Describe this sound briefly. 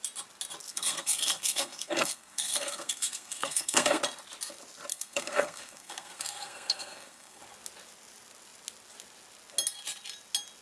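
Small metal spatula scraping and tapping in clusters around the edge of a crepe in a miniature cast-iron skillet, loosening and lifting it, over a faint sizzle of the batter cooking.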